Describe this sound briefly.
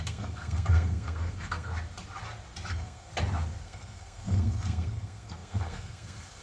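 Food sizzling in a frying pan on a gas stove, with a utensil clicking and scraping against the pan as it is stirred.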